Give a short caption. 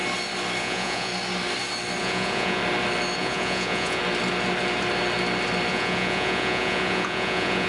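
Table saw running, its blade spinning steadily with a constant whine and cutting across boards, the sound shifting a few times as cuts are made.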